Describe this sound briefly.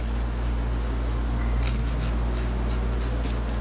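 Supply SE single-edge safety razor scraping through lathered beard stubble: a series of short, scratchy strokes.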